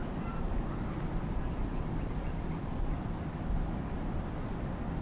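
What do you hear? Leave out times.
Steady beach ambience: a low rumble of surf and wind.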